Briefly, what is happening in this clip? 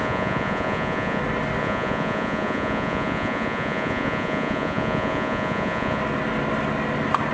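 Lodge & Shipley 26-inch by 144-inch engine lathe running under power: a steady machine hum carrying several steady whining tones from its drive.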